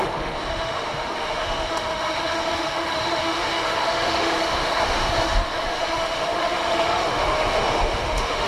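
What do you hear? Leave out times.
Diesel freight locomotive passing at the head of a long train of hopper wagons.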